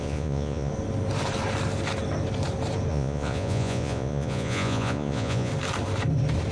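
Paper towel rustling and crinkling, with light knocks, as a toasted sandwich is handled into a paper-lined steel lunch box. Irregular handling noises start about a second in, over a steady low hum.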